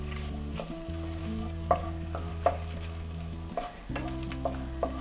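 Shallots, garlic and dried red chillies frying in oil in a nonstick pan, stirred with a flat spatula: a light sizzle with a few sharp knocks of the spatula against the pan.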